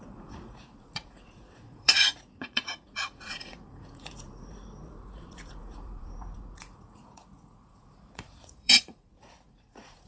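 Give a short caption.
Close-up eating sounds: chewing and mouth noises over a mouthful of jollof rice and chicken, with scattered sharp clicks and crunches.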